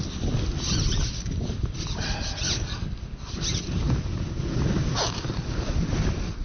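Wind rumbling on the microphone, with several short bursts of rustling and scraping from hands handling fishing tackle and clothing.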